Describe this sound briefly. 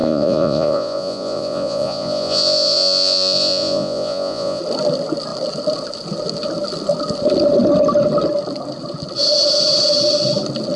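Scuba diver breathing through a regulator underwater.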